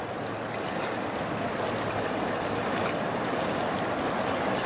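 Steady rush of river water flowing over a rocky bed.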